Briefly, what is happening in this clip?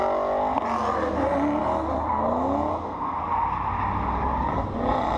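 Car engines revving up and falling back again and again under a steady rumble of wind on the microphone.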